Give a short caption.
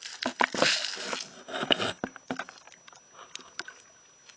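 Underwater bubbling.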